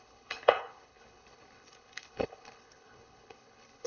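A chef's knife cutting through cauliflower onto a wooden cutting board: two sharp knocks about half a second in, the second louder, then a few faint light clicks and taps.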